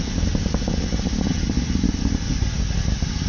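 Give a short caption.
Falcon 9 rocket roar arriving from a distance as a deep, continuous rumble.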